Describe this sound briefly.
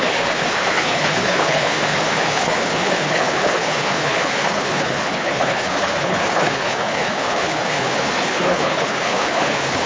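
O-gauge model trains running on three-rail track: a steady rushing rumble of metal wheels and electric motors that holds level throughout.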